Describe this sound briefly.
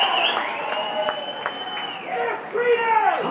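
Concert audience cheering, with several people shouting and whooping in long, drawn-out calls that overlap one another.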